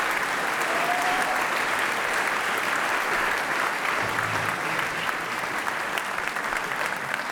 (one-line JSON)
{"title": "Musikwissenschaft, Karl-Schönherr-Straße, Innsbruck, Österreich - Blasmusikkapelle Mariahilf/St. Nikolaus im Canesianum Teil 4", "date": "2018-05-19 21:07:00", "description": "Canesianum Blasmusikkapelle Mariahilf/St. Nikolaus, vogelweide, waltherpark, st. Nikolaus, mariahilf, innsbruck, stadtpotentiale 2017, bird lab, mapping waltherpark realities, kulturverein vogelweide", "latitude": "47.27", "longitude": "11.40", "altitude": "577", "timezone": "Europe/Vienna"}